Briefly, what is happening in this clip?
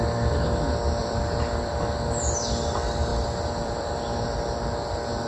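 Outdoor ambience of insects trilling steadily.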